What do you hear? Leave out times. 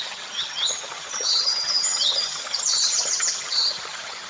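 Birdsong: small birds chirping and giving short rapid trills, high-pitched, over a faint steady hiss.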